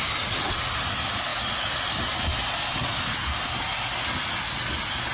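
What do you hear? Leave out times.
Handheld hair dryer running steadily, a constant rush of air.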